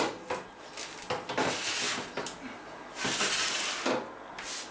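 Metal baking sheet being slid into an oven on its rack runners: a few sharp metal knocks and two longer scraping stretches as it is pushed in.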